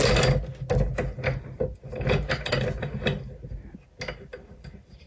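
Socket ratchet clicking as it is swung back and forth to turn the screw of a sight pusher, pressing a 1911's front sight out of its dovetail. The run of short clicks has a sharper one about a quarter second in and thins out after about three and a half seconds.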